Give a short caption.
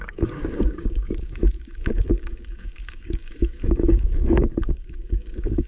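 Water sloshing and gurgling around a camera in a closed waterproof housing as it goes under and moves underwater.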